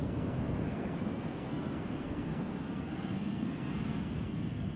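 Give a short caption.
Ocean surf breaking and washing up a sandy beach.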